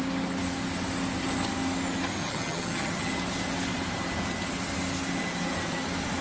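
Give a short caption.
Model RC hydraulic excavators running as they dig: a steady low engine-like drone, with a thin high whine that dips in pitch now and then.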